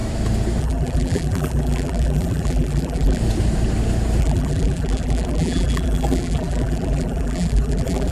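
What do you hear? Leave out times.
Land Rover Freelander's engine running steadily at low speed, heard from inside the cab as it crawls over a rocky off-road track, with a few short knocks along the way.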